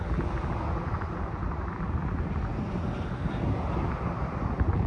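Wind buffeting the microphone in uneven gusts over a steady rushing outdoor background.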